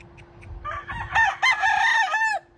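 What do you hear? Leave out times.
Gamefowl roosters crowing.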